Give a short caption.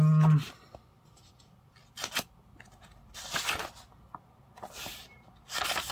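Pages of a paperback book being leafed through.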